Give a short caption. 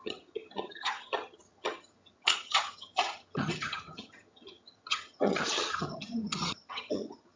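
Eating rice and chicken curry by hand: wet, sticky squelches of fingers kneading rice on a plate and smacks of chewing, in an irregular run of short clicks.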